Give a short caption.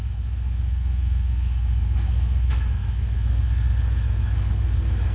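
Holden Commodore ute's LS1 V8 heard at the tailpipe through its stock exhaust, catalytic converters still fitted, idling steadily just after starting.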